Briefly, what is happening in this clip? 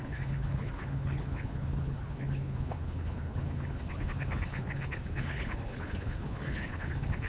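A flock of ducks, mostly mallards, calling: repeated quacks throughout.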